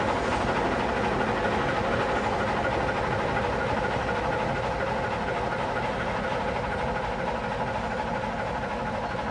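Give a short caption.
Passenger coaches rolling slowly past, with a few sharp knocks from the wheels over rail joints.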